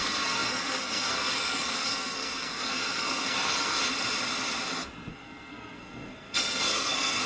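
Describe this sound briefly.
Sandblasting cabinet blast gun firing compressed air and abrasive at a small metal part.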